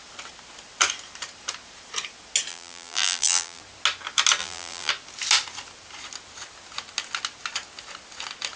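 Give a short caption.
Irregular small clicks and taps of a screwdriver, screws and plastic parts as the stock CPU cooler mounting bracket is unscrewed from a motherboard.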